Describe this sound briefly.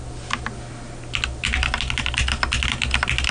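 Fast, continuous typing on a custom mechanical keyboard with an aluminium plate, heavily lubed JWK Lavender linear switches and GMK Cafe keycaps: a dense run of keystrokes.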